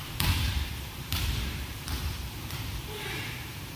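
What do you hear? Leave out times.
Volleyball being struck and bouncing on a wooden gym floor.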